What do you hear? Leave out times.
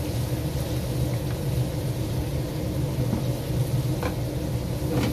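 Crab pieces sizzling steadily as they fry in a wok, over a steady low hum. A few short clicks of the tongs against the pan come as the pieces are turned.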